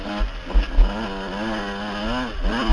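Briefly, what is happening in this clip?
Dirt bike engine heard from the rider's helmet camera.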